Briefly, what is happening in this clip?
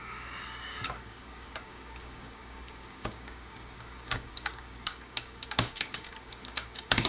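Sharp clicks and taps of a CB radio's metal chassis and a small screwdriver being handled on a workbench during disassembly.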